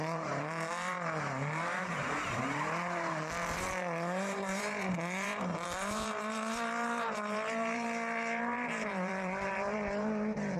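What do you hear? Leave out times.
A Lada saloon's engine revving hard while drifting, its pitch rising and falling again and again, with tyre squeal and skidding.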